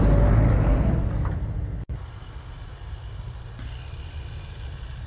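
Nissan Navara pickup's engine and tyres as it drives close past through deep snow, a loud low rumble. About two seconds in the sound cuts to a much quieter, steady low engine hum of a more distant pickup.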